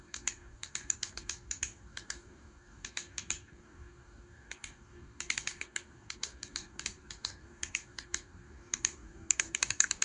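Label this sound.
keys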